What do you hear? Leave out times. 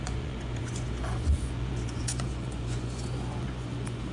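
Scattered light clicks over a steady low electrical hum.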